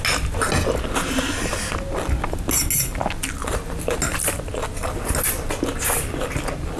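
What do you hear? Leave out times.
Close-up eating sounds: chewing, biting and slurping of instant noodles and chicken, with forks clinking on plates.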